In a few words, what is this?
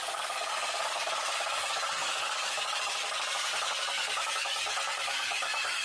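RC motor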